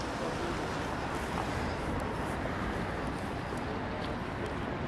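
Steady city road traffic noise, an even rush with no single vehicle standing out.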